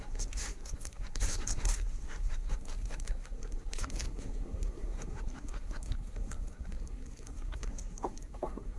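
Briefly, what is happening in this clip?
A rabbit chewing watermelon, heard close up through a clip-on microphone: a quick, irregular run of small wet crunches and clicks as it bites and grinds the fruit.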